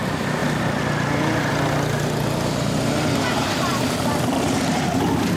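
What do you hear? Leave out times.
A procession of motorcycles, largely V-twin cruisers, riding slowly past one after another with their engines running steadily at low revs.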